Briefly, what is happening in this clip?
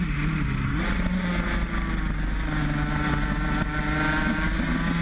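IAME X30 125 cc two-stroke kart engine at full throttle on a hot lap.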